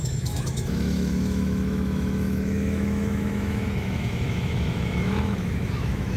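Side-by-side (UTV) engines running as the vehicles drive past in a steady low rumble. One engine note holds steady for several seconds, then wavers and fades a little before the end.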